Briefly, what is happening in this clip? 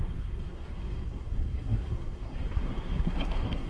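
Wind rushing over the camera microphone and mountain bike tyres rolling over a dirt and gravel singletrack on a fast descent.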